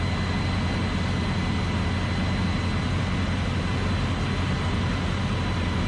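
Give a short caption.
Steady drone of a DynAero MCR01 ultralight's piston engine and propeller, heard inside the cockpit.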